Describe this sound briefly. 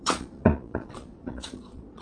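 A person chewing pork leg meat in gravy, with close wet mouth sounds and irregular lip smacks and clicks.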